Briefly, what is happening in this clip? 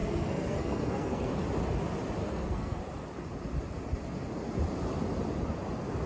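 Ocean surf breaking and washing up a sandy beach, a steady rush that swells as each wave comes in and eases between them.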